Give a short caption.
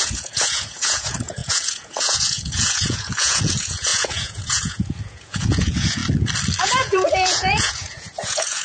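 Handheld phone recording outdoors: irregular low rumbling bumps from wind and handling on the microphone, scattered crackles of steps through dry leaves, and faint, indistinct voices.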